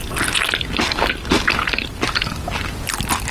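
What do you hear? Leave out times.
Close-miked biting and chewing of a McDonald's raspberry cream cheese pie with a very crispy fried crust.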